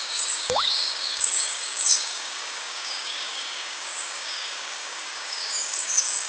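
Small birds chirping over a steady hiss of outdoor ambience. A short rising sweep with a low thump comes under a second in.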